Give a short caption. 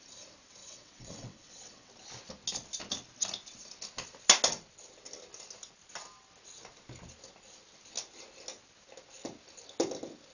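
Border Collie mix puppy barking in short yaps now and then, amid many sharp clicks and knocks.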